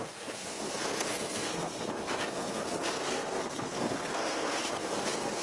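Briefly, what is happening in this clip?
Wind buffeting the microphone, with skis scraping and hissing over hard-packed groomed snow during a fast downhill run.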